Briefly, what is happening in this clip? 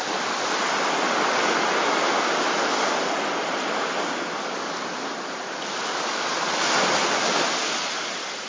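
Small waves breaking and washing up a flat sandy beach.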